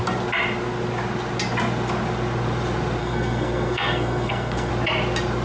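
Wooden spurtle knocking and scraping against a stainless steel skillet of cooked chip steak as the meat is lifted out, about half a dozen light, separate knocks a second or so apart over a steady low hum.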